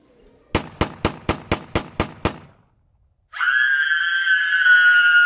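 A rapid string of eight gunshots, about four a second, followed about a second later by a long, high-pitched scream.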